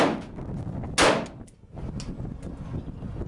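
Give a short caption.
AR-15 rifle with a .223 Wylde upper fired semi-automatically.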